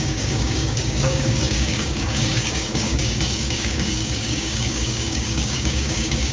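Kitchen tap running a thin stream into a stainless steel sink, a steady splashing hiss, broken by a cat pawing at the falling water.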